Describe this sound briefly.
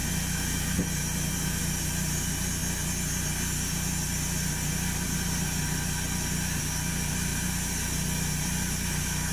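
Large band sawmill running steadily.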